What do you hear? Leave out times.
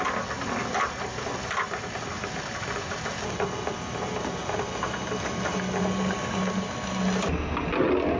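Plastic balls rolling and rattling along plastic toy marble-run tracks, with the whir of a small battery-powered toy motor driving the course's escalator and spinning bucket.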